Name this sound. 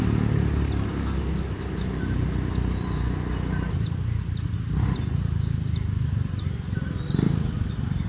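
insects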